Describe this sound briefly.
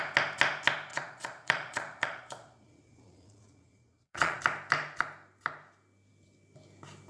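Kitchen knife slicing shallots and garlic on a wooden cutting board.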